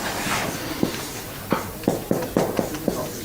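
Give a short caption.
Marker pen writing on a whiteboard.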